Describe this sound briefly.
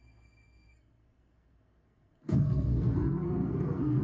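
Movie trailer soundtrack from a JBL SB400 soundbar, heard in the room.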